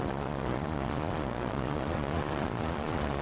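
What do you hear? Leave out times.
Surf washing onto a beach mixed with wind rumbling on the microphone: a steady rushing noise.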